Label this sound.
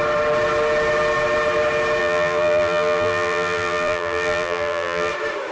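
steam whistle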